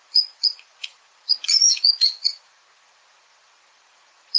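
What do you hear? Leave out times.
Rat squeaking.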